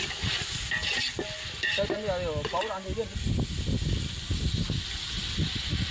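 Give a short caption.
A steel slotted spoon stirs and scrapes wet mutton pieces in an aluminium pot, with sharp clinks against the metal.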